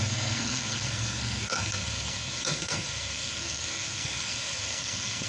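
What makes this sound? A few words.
frying food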